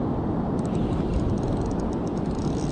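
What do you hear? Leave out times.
Steady rush of surf and wind, with short bursts of rapid fine clicking from a spinning reel as a hooked fish is cranked in on a bent surf rod.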